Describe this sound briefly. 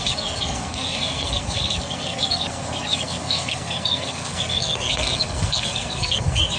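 A flock of young Silver Grey Dorking chicks, with a buff Cochin chick among them, peeping constantly: many short, high, downward-falling peeps overlapping without pause.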